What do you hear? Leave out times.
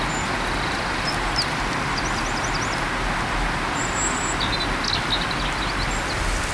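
Outdoor nature ambience: a steady hiss with a low rumble, and faint, short, high chirps of small birds scattered through, several close together in the latter half.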